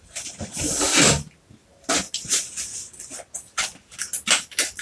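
Scattered rustles, clicks and light knocks of handling at a table: paper being handled, then a large plastic milk bottle being picked up. A louder rushing swell stands out about half a second in.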